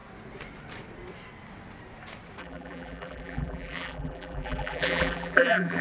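Pigeons cooing in a loft, low, soft repeated coos coming in during the second half.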